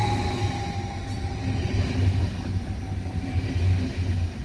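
SBB double-deck S-Bahn train running past close by. Its wheels and bogies give a loud, pulsing rumble, with a faint whine that sinks slightly in pitch over the first few seconds.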